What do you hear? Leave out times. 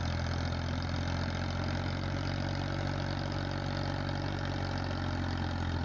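Massey Ferguson 240 tractor's three-cylinder diesel engine running steadily under load while hauling a heavily loaded sugarcane trolley.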